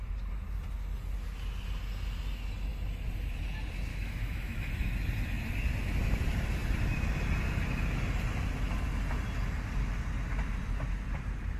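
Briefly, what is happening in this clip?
Orange electric locomotive, an E400-class type, running light along the station tracks over a steady low rumble.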